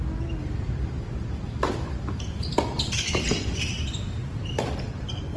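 Tennis ball being struck by rackets in a doubles rally: several sharp hits, the first about one and a half seconds in and the rest about a second or so apart, over a steady low rumble.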